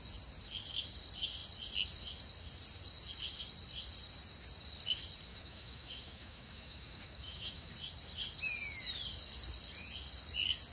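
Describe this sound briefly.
Evening insect chorus.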